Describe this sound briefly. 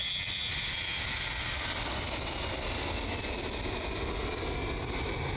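Airbus A321-211 twin jet engines at takeoff thrust as the airliner rolls past and lifts off.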